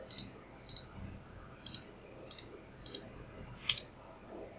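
Computer mouse button clicking: six separate, faint clicks spaced roughly half a second to a second apart.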